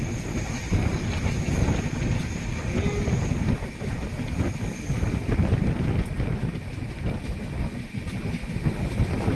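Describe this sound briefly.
Passenger train coaches running along the track, heard from inside: a steady rumble and clatter of wheels on the rails. A faint steady high whine rides over it through the later part.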